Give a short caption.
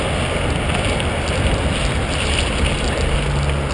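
Wind rushing over the microphone of a camera on a moving mountain bike, with the bike's tyres rolling over packed gravel and dirt.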